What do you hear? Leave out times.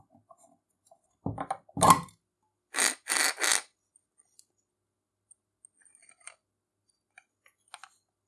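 Metal parts of an old coffee grinder being taken apart by hand, with no power tool running. A quick run of sharp metallic taps comes first.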